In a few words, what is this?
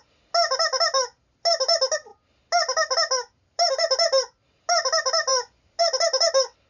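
rubber chicken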